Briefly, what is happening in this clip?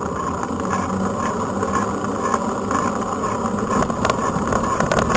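Rumble of a 2007 Mongoose Tyax Elite mountain bike rolling at speed, picked up by a camera fixed low on the bike, with wind on the microphone and sharp knocks and rattles from bumps.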